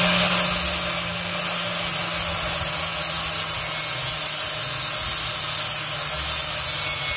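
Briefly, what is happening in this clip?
Welding on the steel front end of a 1951 Ford custom.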